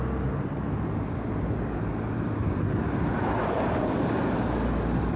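Steady road-traffic noise with wind on the microphone, swelling about three and a half seconds in.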